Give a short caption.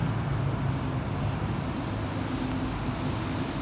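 City street traffic: cars driving past.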